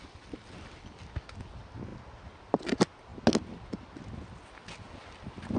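A few light knocks and clicks, three sharper ones close together around the middle, over a quiet background.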